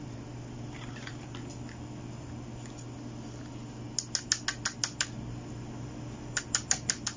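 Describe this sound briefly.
Small plastic toy doctor-kit pieces being handled.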